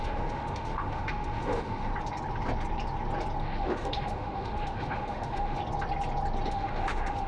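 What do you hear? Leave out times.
Water running steadily from a shower head laid in a plastic washing basin, filling it, with scattered drips and small splashes.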